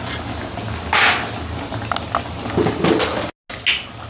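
Metal spatula scraping and clinking against a kadai as an onion pakora deep-fries in hot oil, over the steady sizzle of the oil. The loudest scrape comes about a second in, with lighter clinks after.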